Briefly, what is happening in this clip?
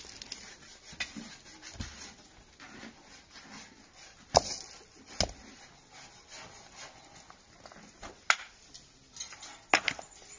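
Scattered sharp knocks and clinks of objects being handled, about five in all, two of them with a heavier thump, over faint background noise.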